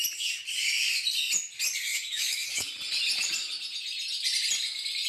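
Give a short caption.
A roomful of lovebirds in breeding cages chattering, a dense, continuous mass of shrill chirps.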